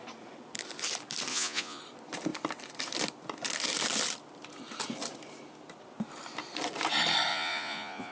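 Trading-card booster packs in crinkly foil wrappers being handled and shuffled by hand: irregular rustling and crinkling, loudest about four seconds in and again in a longer stretch near the end.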